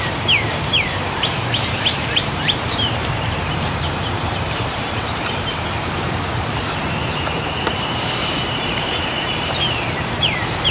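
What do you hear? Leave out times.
Songbirds singing in the trees.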